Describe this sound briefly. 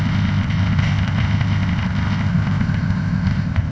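KTM 1290 Super Duke R's V-twin engine running steadily at road speed, with wind rushing over the microphone.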